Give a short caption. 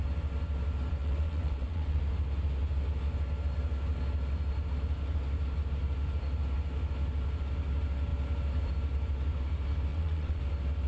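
Boat engine idling steadily, a deep low hum with faint steady whines above it.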